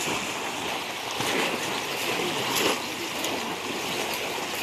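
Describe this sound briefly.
Water splashing and sloshing as many people wade through a shallow river working hand nets.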